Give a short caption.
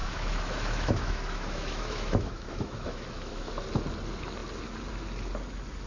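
Vehicles driving across an old timber plank bridge: engines running close by and the loose boards giving sharp knocks under the wheels, over wind on the microphone.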